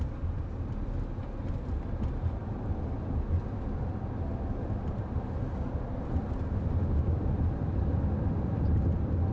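Inside the cabin of a Chrysler Pacifica minivan driving on a city road: a steady low rumble of tyre and road noise, getting a little louder over the last few seconds.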